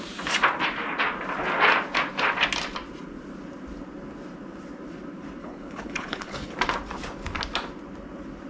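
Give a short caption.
Clear plastic heat-transfer vinyl carrier sheet crinkling and rustling as it is handled and lifted off the shirt, in two spells of crackly handling noise.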